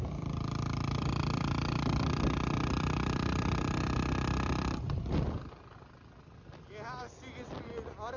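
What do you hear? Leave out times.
Royal Enfield Bullet 350's single-cylinder engine running loud through an aftermarket Mini Punjab silencer while the bike is ridden.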